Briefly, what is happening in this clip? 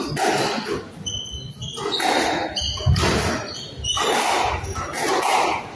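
A squash rally.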